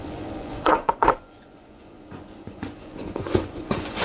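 Two sharp knocks about a second in as a menorah is set down on a table, followed by softer rustling and handling of items in a cardboard box.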